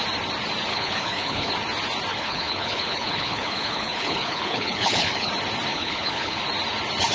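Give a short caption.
Shrink sleeve labeling machine running, with its hot-air pre-heater blowing: a loud, steady rushing noise.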